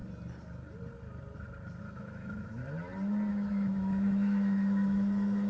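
Personal watercraft (jet ski) engine running low, then revving up in a rising pitch about three seconds in and holding a steady high note as it pulls a water skier up and out of the water.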